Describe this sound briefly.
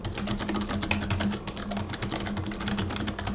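Fast, continuous typing on a Razer Ornata V2 keyboard, whose Mecha-Membrane switches put a mechanical click part over a rubber dome. It gives a rapid patter of key clicks, like a clicky mechanical keyboard, with two brief pauses.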